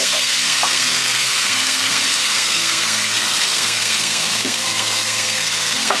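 Hot oil sizzling steadily in a frying pan as a whole stinky mandarin fish and pork belly pieces fry, with a few light pops.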